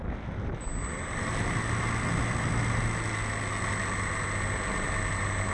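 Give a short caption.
Wind rushing over the onboard camera of a radio-controlled Piper model plane.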